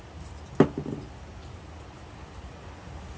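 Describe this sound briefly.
Steel hand tools clinking and clanking as they are handled and set down.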